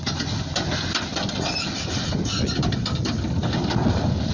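A raised tipper semi-trailer overturning onto its side while dumping: a long rumbling, crunching clatter of the steel body and load coming down, loudest about four seconds in, over the truck's running diesel engine.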